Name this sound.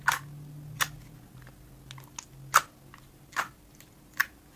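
slime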